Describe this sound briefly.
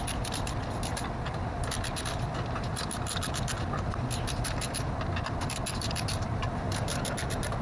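Handling noises from hands working among parts in a car engine bay.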